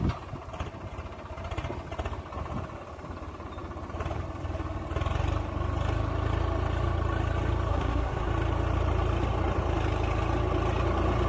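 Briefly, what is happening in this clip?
Swaraj 855 FE tractor's three-cylinder diesel engine running under load as it pulls a disc plough through the soil.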